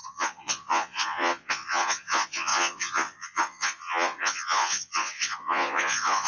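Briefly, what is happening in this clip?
Ice coated in matcha powder being bitten and crunched between the teeth: a dense run of sharp crunches, with a few short pauses.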